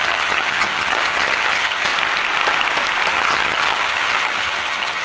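Applause: dense, steady clapping from many hands, starting to fade near the end.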